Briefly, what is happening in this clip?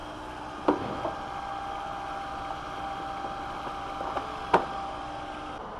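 VW 2.0L four-cylinder engine idling steadily while it warms toward operating temperature during a thermostat check.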